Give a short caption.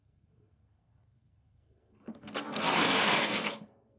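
Brother KH-831 punch-card knitting machine carriage pushed back and forth across the needle bed, knitting rows of a two-colour punch-card pattern.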